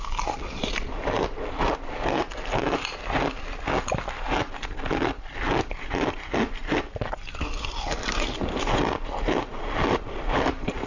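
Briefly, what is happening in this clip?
Close-miked crunching and chewing of mouthfuls of shaved ice, a dense run of rapid crunches, with a metal spoon scraping the glass bowl now and then.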